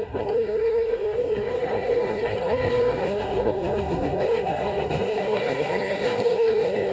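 A train whistle sounding a chord of several tones in one long blast. Its pitch sags for a moment and dips briefly a few times as it is worked.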